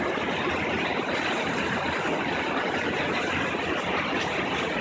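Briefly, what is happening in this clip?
River water rushing over rock.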